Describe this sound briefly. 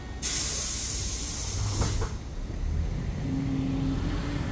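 Inside a city bus.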